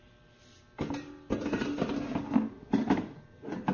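A series of sharp knocks and clatters starting about a second in and coming irregularly after that, several of them with a short low ringing.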